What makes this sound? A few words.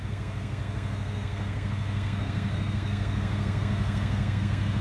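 boat engine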